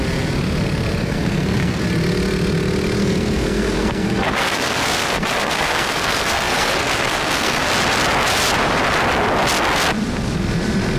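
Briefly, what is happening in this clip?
Small dirt bike engines running on a beach, the engine note rising and falling, with heavy wind buffeting the microphone. The wind rumble covers the engine for long stretches.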